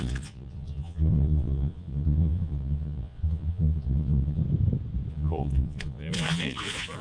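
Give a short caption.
Wind buffeting the microphone in a steady low rumble.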